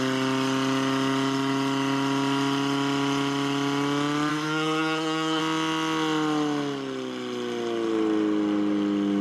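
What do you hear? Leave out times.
Portable fire pump engine running hard at high revs, its pitch steady.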